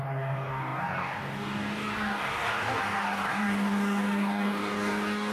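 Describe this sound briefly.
BMW cars driven hard on a race track, passing one after another; their engine notes climb and fall as they change gear and go by, with some tyre noise.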